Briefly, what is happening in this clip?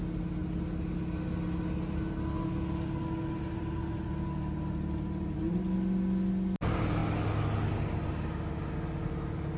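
Old Chevrolet C10 pickup cruising at highway speed, heard from inside the cab: a steady engine drone over tyre and wind noise. The drone shifts abruptly several times.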